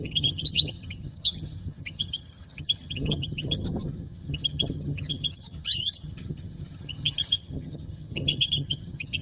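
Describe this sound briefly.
European goldfinch twittering: rapid, dense series of high chirps running without pause, over a loud, uneven low rumble.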